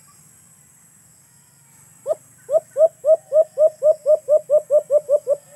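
A bird calling: a rapid series of about fourteen loud hooting notes, each rising and then falling in pitch, at about four a second and quickening slightly, starting about two seconds in and trailing off into a few fainter notes.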